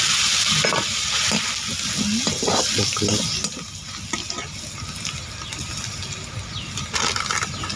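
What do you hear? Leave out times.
Chopped garlic and sliced onion frying in hot oil in an iron kadai.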